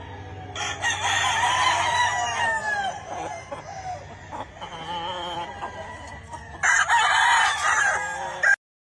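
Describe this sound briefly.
Gamefowl roosters crowing again and again.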